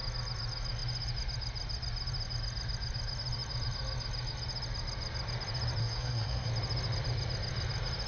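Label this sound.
insects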